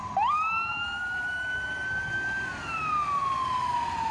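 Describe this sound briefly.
Fire engine siren wailing, winding up quickly to a high pitch and slowly falling away, over and over.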